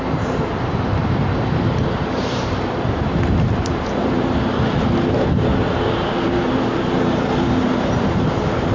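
Steady outdoor rumble with wind on the microphone and a faint, intermittent low hum from distant traffic or machinery.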